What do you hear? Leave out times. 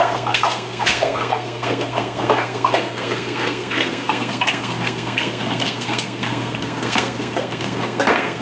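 A dog gnawing a bone on a wooden floor: a continual, irregular run of clicks, knocks and scrapes of teeth and bone, over a steady low hum.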